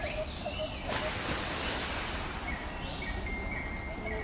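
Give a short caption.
Outdoor ambience with high-pitched wildlife chirping.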